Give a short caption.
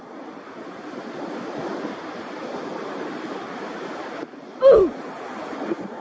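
Learjet 45's twin turbofan engines on approach and landing, heard from a distance through heavy wind noise on the microphone.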